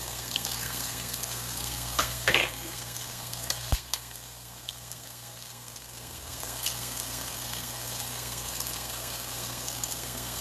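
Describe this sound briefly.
Onion, tomato, capsicum and eggs frying in oil in a nonstick pan: a steady sizzle with light crackling.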